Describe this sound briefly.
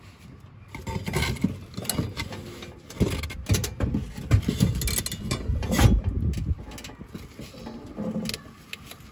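Socket ratchet wrench clicking in repeated runs as a 5/8-inch riding mower blade bolt is unscrewed.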